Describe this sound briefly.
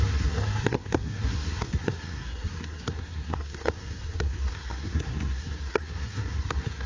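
Aerial fireworks crackling: a dense, continuous patter of small pops and sharp cracks from crackling stars and rising comets, over a steady low rumble.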